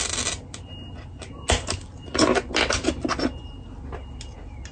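Glass cutter's wheel finishing a score line across glass with a short scratchy hiss, followed by a sharp click and then a run of clicks and taps as the cutter and the scored glass piece are handled on the bench.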